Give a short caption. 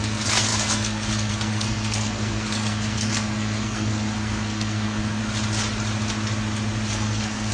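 Steady low electrical hum with a light hiss while the pot of broth heats on the cooktop.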